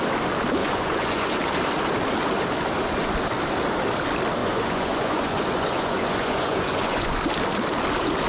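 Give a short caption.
Rapids of a large river rushing steadily, a constant wash of flowing water.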